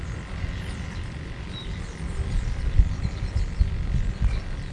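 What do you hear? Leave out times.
Open-water ambience under a bridge: a steady low rumble of water and light wind on the microphone.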